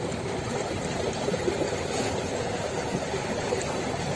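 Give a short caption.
Steady low rushing outdoor background noise, swelling and easing slowly, with a few faint ticks.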